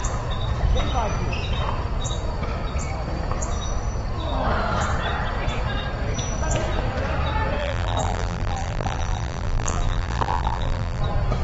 Soundscapes > Urban
PickelballSummerDay September 1 2025 mixdown
An enjoyable soundscape of the unique sounds of pickleball being played at a park in a small, southern Illinois town. Recorded on Monday September 1 2025. Equipment: Recorder Sound Devices Mixpre 3 ii Mics- Sennheiser MKH 8020 Sennheiser MKH 416
Athletic, Community, Neighborhood, Pickleball